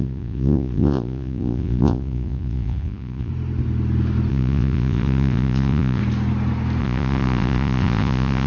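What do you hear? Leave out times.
Honda Civic EJ9 running through a freshly fitted custom exhaust system, idling steadily and revved several times.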